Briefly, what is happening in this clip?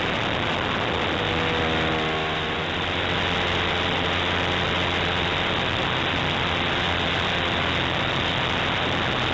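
OS FS-120 Surpass III pumped four-stroke glow engine turning a 16x6 propeller, running at high power and heard from on board the model.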